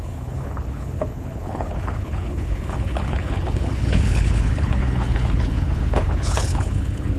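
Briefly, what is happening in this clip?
Radio-controlled mud truck driving over loose gravel toward the microphone.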